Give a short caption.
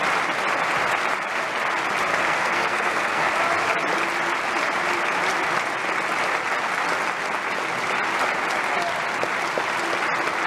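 Opera house audience applauding steadily, the dense clatter of many hands clapping at once at a curtain call.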